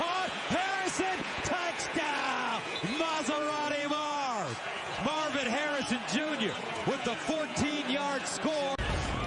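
Excited, drawn-out voices rising and falling in pitch, over the steady noise of a stadium crowd. A short low rumble comes in about eight and a half seconds in.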